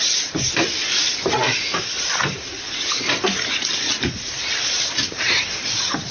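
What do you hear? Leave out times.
Footsteps climbing bare open-tread wooden stairs.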